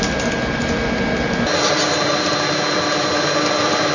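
Typing on a compact computer keyboard: a quick run of soft key clicks that thins out after about two seconds, over a faint steady hum.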